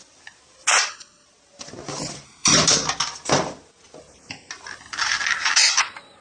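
Plastic toy guns being handled and worked: a handful of sharp, irregular clicks and snaps from their cocking and firing mechanisms, with fainter handling rustle between them.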